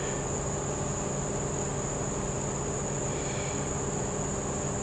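Steady, high-pitched insect chorus of late-summer crickets, with a faint steady low hum underneath.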